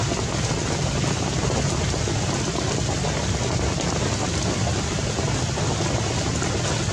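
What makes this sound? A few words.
rain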